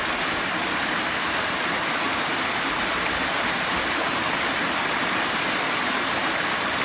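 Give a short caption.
Fast-flowing mountain creek rushing steadily beneath a footbridge, an even, unbroken rush of water.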